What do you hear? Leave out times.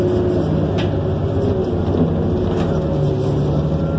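Interior of a New Flyer XN40 natural-gas bus with its Cummins Westport L9N engine and Allison transmission: a steady drivetrain hum and whine.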